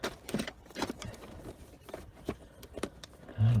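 A scatter of light clicks and taps from plastic cassette tape cases being handled in a storage case.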